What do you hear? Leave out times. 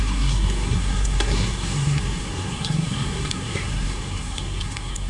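Curry leaves frying in hot oil in a large metal pan: a steady sizzle with scattered small pops, while a perforated metal skimmer stirs and scoops them out.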